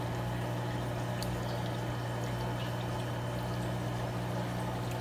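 Aquarium filter or pump running: a steady low hum with water bubbling and trickling.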